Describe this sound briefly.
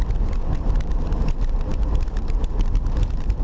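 Car engine and road rumble heard from inside the cabin while driving.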